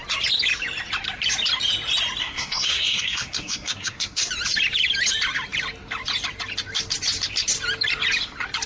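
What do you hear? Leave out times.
Budgerigars chattering and warbling: a dense, unbroken stream of rapid chirps and squawks, the budgie chatter used to encourage a hen to breed.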